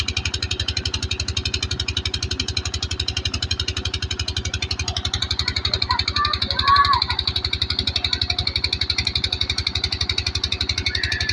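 Engine of a wheeled irrigation pump running steadily with a rapid, even chugging, over the rush of water pouring from its outlet pipe into a concrete basin.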